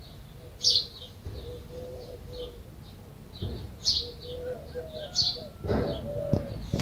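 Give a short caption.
Garden birds.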